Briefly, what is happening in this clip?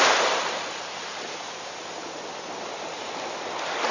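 Ocean surf.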